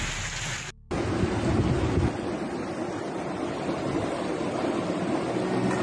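Brown floodwater rushing and churning down a street in a torrent, with wind buffeting the microphone. The sound cuts out briefly about half a second in.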